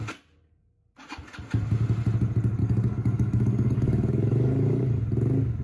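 Automatic scooter engine with a Tekamoto tri-oval silencer, cold-starting with difficulty: a short burst of firing dies away within the first half second, then about a second in the engine catches and keeps running steadily at idle.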